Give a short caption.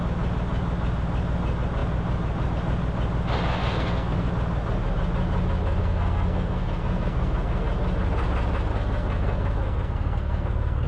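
Massey Ferguson 135 tractor engine running steadily as the tractor is driven.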